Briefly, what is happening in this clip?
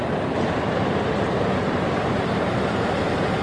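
Vintage farm tractors running steadily under load while working mounted corn pickers through standing corn.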